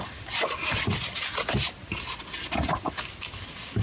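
Thick paper journaling cards being leafed through by hand: a run of faint, irregular rustles, slides and taps of card against card.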